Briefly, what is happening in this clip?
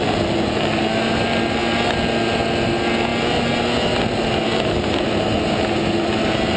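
Snowmobile engine running steadily at cruising speed along a snow trail, its pitch holding nearly constant, with track and wind noise underneath.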